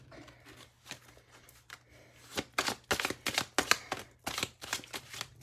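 A deck of oracle cards being shuffled by hand: soft scattered card sounds at first, then a fast, louder run of card clicks from about halfway on.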